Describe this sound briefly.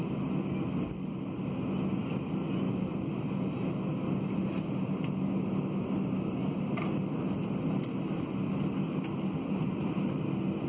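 Steady cabin noise inside an Airbus A320 as it slows on the runway after landing and turns off onto a taxiway, with a steady low hum throughout.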